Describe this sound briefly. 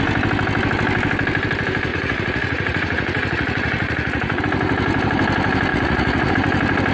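Repowered Ford T-1000 garden tractor's engine running steadily while the tractor is driven, with a rapid, even exhaust beat.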